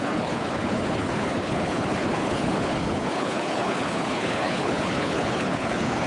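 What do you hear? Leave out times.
Ocean surf breaking and washing up the beach in a steady, continuous rush.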